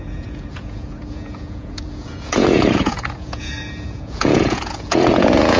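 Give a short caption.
Small 25cc two-stroke top-handle petrol chainsaw being pull-started: two short bursts.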